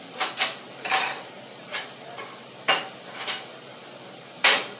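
A string of about seven sharp metal knocks and clanks at irregular intervals, each with a short ring, from steel being handled and struck on a steel fabrication table. The loudest clank comes near the end.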